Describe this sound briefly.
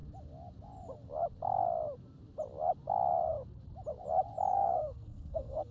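Spotted dove cooing over and over in short repeated phrases, each coo a rising-and-falling note. It is the tekukur call used as a lure to draw other doves and to get quiet caged birds calling.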